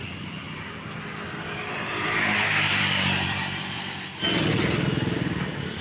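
Engine and vehicle noise: a steady low engine hum, a vehicle passing by about two and a half seconds in that swells and fades, then an abrupt change to louder, rougher engine noise.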